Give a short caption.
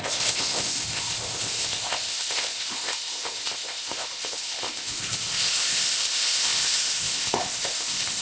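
Diced onion, bell pepper and celery sautéing in hot olive oil in a metal pot, sizzling steadily while a metal spoon stirs them and clinks and scrapes against the pan.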